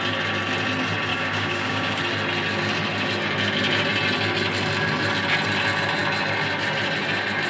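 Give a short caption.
Electric motor and drive of a SUNMIX two-speed spiral dough mixer running with a steady hum.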